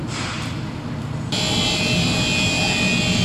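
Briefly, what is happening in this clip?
Cooling system of a handheld fiber laser welding machine running: a steady low hum.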